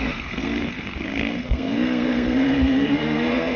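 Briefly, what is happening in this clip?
Motocross dirt bike engine heard from the rider's helmet, revving up and dropping back again and again as he works through corners and straights.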